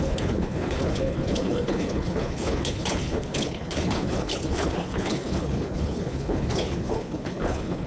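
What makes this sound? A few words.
tram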